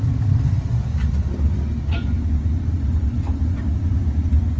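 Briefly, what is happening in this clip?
Steady low hum of a running gas-fired hot-water boiler system and its circulator pumps, with a few faint light clicks.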